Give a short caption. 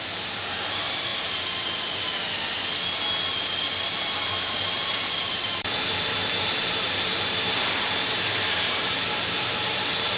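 Machinery of a PVC fibre-reinforced hose production line running: a steady whirring hiss with high, steady whines.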